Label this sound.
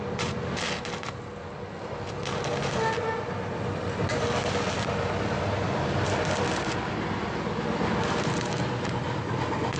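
arc welding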